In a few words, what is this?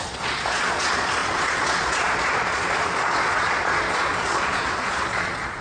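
applause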